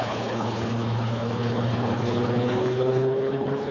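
Porsche 911 GT3's flat-six engine pulling away slowly in a road tunnel, its note rising steadily as it gathers revs.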